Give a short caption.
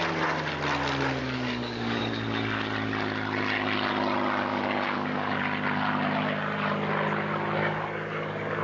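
Spitfire RW382's Merlin V12 piston engine running at full display power as the fighter flies overhead. The engine note slides down and back up in pitch several times as the aircraft passes and turns.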